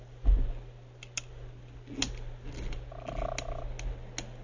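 Small Phillips screwdriver working the screws out of a TomTom GPS unit's main board: faint scattered clicks and scrapes of metal on the screw heads and plastic case, with a soft knock about half a second in. A pulsing buzz comes in about three seconds in.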